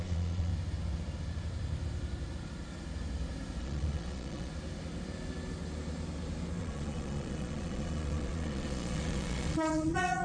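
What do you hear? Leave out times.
Class 166 diesel multiple unit with its diesel engines running. It gives one short horn toot just before the midpoint.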